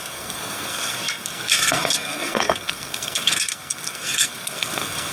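Chicken sizzling on the wire grate of a shichirin charcoal grill, with the charcoal crackling and sharp clicks as chopsticks turn the pieces; a couple of louder clicks come between one and a half and two and a half seconds in.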